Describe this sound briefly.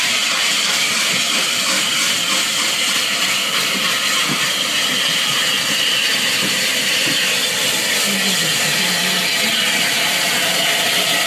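Unrebuilt Bulleid Battle of Britain class steam locomotive 34070 Manston running light engine, with a steady hiss of steam.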